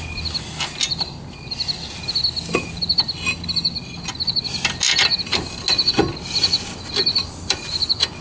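Scattered light metallic clicks and taps as caliper bolts are threaded in by hand on a 2005 Ford Focus front brake caliper, with a sharper knock about five seconds in. A high chirping repeats about once a second in the background.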